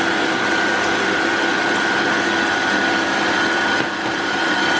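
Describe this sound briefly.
Electric stand mixer running at a steady speed, its wire whisk beating eggs in a stainless steel bowl. A steady whine.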